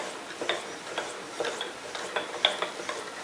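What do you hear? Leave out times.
Steel saddle table of a homemade lathe moved by hand along its rails and lead screw, giving a string of irregular light metallic clicks and ticks.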